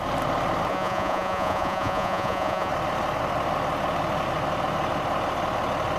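Fire engine's engine running steadily at idle, an even, unchanging drone.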